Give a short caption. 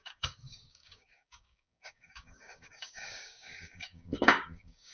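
Rubber hand brayer rolled and pressed over the back of paper laid on a gel printing plate.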